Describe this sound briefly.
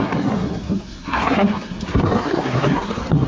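Kayak paddle strokes.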